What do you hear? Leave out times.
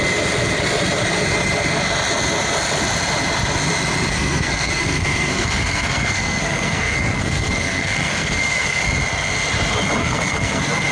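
Tractor diesel engines running steadily under trenching and sand-backfill work, with a steady high whine over them.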